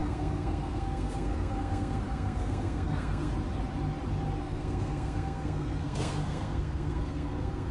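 Steady hum and rumble inside a Dubai Metro train carriage, with a few steady tones, and a brief hiss about five and a half seconds in.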